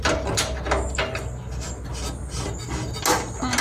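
Light clicks and small knocks from a PC case's screws and mounting plate being handled and worked loose by hand, a few scattered sharp clicks with the loudest about three seconds in.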